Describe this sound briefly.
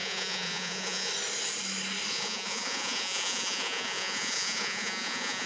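Light-limited pro stock pulling tractor's diesel engine running hard under load as it drags the weight sled.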